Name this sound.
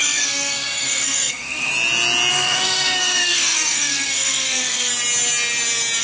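grinder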